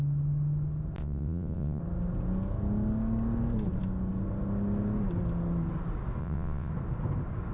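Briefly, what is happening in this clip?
BMW 335i's turbocharged inline-six engine running under way.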